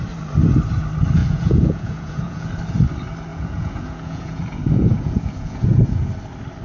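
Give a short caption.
A vehicle engine runs steadily with a low hum.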